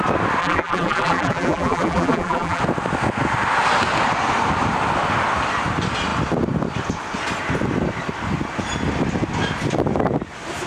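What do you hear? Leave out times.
A freight train of hopper wagons rolling slowly along the yard tracks, a steady rumble of wheels on rail with wind buffeting the microphone.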